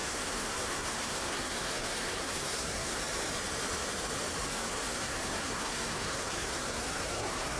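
Steady rush of flowing water, an even hiss that holds without a break.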